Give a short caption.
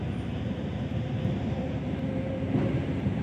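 ED4M electric multiple unit running on the line, heard from aboard: a steady rumble of wheels on track with a faint whine over it and occasional rail-joint knocks.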